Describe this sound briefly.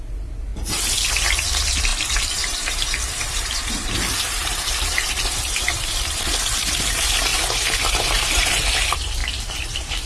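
Potato pieces going into hot oil in a kadai.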